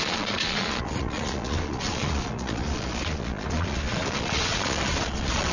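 A sharp clatter as a metal baking tray slides into an oven, then the rustling and rubbing of a fabric Weber grill cover being handled, over a steady background noise.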